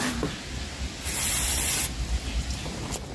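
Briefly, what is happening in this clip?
Small clicks and scrapes of hands working a power mirror switch connector and its terminals.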